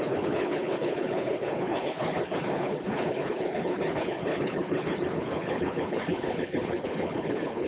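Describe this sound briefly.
Passenger train running steadily along the line, heard from inside the moving coach: the continuous running noise of wheels on rails.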